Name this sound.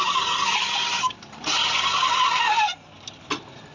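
honing machine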